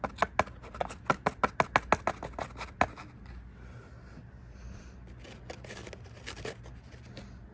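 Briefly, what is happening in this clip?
Paper-craft bus models being handled and slid across a cloth tabletop.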